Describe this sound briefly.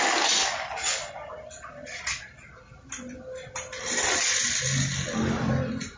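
Toy cars scraping and clattering on a concrete floor, in two noisy stretches.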